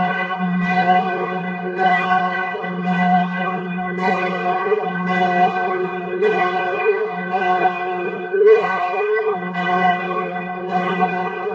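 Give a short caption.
Church bells of Bremen's St. Petri Cathedral swinging and ringing.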